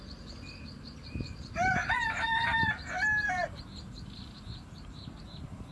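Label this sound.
rooster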